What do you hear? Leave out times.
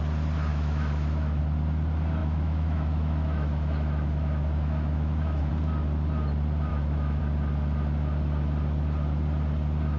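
Minneapolis Moline G900 tractor's six-cylinder LP-gas engine running steadily while driving, fitted with freshly replaced exhaust manifold gaskets.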